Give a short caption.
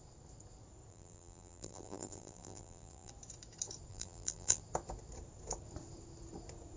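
Small clicks and taps of hands and a small screwdriver working wire ends into the screw terminals of a plastic two-way light switch.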